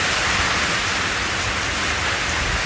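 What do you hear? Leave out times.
Steady rain falling into a shallow puddle, an even hiss of drops hitting the water. A few brief low thumps stand out.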